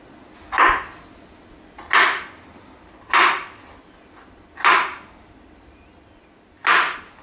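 Kitchen knife chopping through red bell pepper onto a plastic cutting board: five separate chops, one to two seconds apart.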